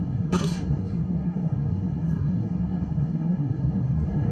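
Steady low rumble of a kitchen's gas range and ventilation, with a short scraping sound about half a second in while roasted chicken pieces are moved into a pot of gravy.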